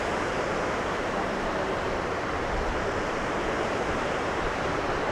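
Rushing mountain river below the trail: a steady, even rush of fast white water.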